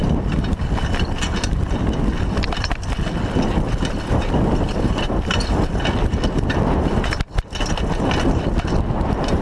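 Riding noise from a Raleigh Ascent mountain bike on a dirt road, picked up by a chest-mounted camera: a steady rumble of wind and tyres on dirt, with frequent clicks and rattles from the bike. The sound drops out for a moment about seven and a half seconds in.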